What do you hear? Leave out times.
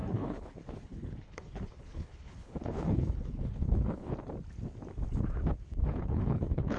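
Wind buffeting a GoPro Session's microphone.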